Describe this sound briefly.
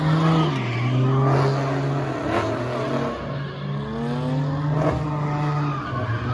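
A car engine held at high revs while its spinning tyres squeal and skid as the car slides.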